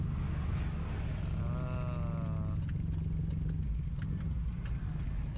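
2002 Toyota Kijang LGX 2.0 EFI engine running at crawling speed in stop-and-go traffic, a steady low rumble heard from inside the cabin with the windows open. About two seconds in, a brief pitched tone sounds for about a second, falling slightly in pitch.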